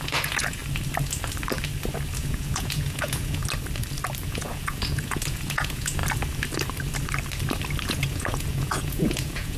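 A person making faint wet mouth sounds of a dog lapping up water, acted close to the microphone: irregular little clicks and slurps, one to a few a second.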